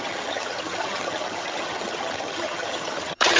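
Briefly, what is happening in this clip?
Shallow stream running over stones.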